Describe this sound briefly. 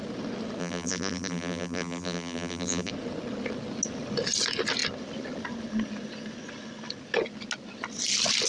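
Bicycle ride noise picked up by a camera on the bike, played at double speed.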